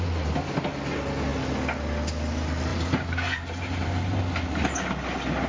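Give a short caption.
Kenworth off-highway dump truck's diesel engine running while its raised bed tips out a load of rock and dirt, with scattered knocks and rattles of falling rock.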